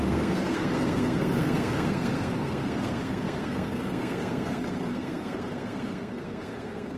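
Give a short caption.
Freight train of open coal wagons rolling past close by, a steady loud rumble with wheel clatter over the rail joints.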